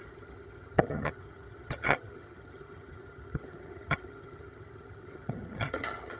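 Sharp metallic clicks and clanks at irregular intervals, about nine of them, from locking-pliers clamps being worked against the steel windshield channel of a 1955 Ford F100 cab. The loudest falls a little over half a second in, and a steady hum runs underneath.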